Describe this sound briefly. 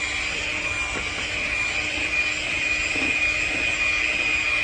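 Electric mixer running steadily with a high motor whine, whisking a cream cheese pie filling until smooth, with occasional soft knocks.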